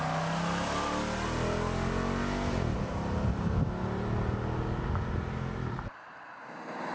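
Jeep Grand Cherokee SRT8 V8 accelerating hard past, its engine note rising in steps for about three seconds, then dropping and carrying on as it pulls away. After an abrupt cut about five and a half seconds in, a classic first-generation Ford Mustang's V8 accelerates by, its note climbing near the end.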